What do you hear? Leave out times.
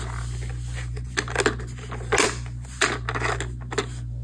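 Plastic toy pieces being handled: scattered short clicks and knocks, about a dozen, over a faint steady low hum.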